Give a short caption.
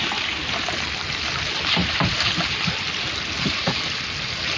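Water washing against a small wooden boat, a steady hiss.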